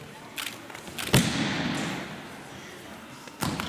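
Bodies landing on a foam gym mat during aikido throws and breakfalls. A loud thud with a hall echo comes about a second in, and a second thud comes shortly before the end.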